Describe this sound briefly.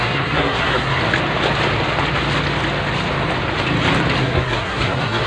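Floodwater sloshing and splashing around the legs of someone wading through it, over a steady low hum.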